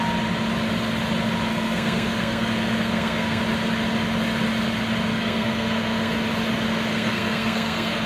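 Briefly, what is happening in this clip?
Heavy diesel farm machinery running steadily, an engine hum over the broad noise of the machine working.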